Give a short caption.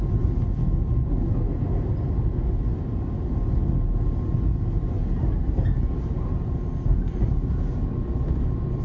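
Running sound of a 123 series single-car electric railcar (KuMoHa 123-2) under way: a steady rumble of wheels on rails with a steady whine.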